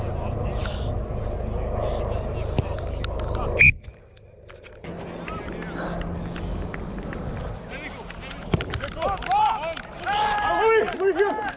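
Wind rumbling on the microphone of a referee's head-mounted camera at a rugby match, cut off by a sharp knock about four seconds in. Near the end, players are shouting and calling across the pitch.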